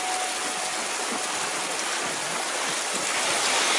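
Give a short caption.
Rushing river rapids.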